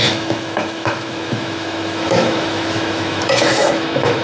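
Spatula scraping and knocking against a nonstick kadai while stirring a thick onion-tomato masala in scattered strokes, over a faint steady hum.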